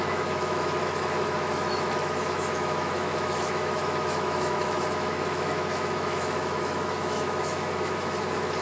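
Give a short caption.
Case IH 1455 XL tractor's six-cylinder diesel engine running steadily under ploughing load, heard from inside the cab.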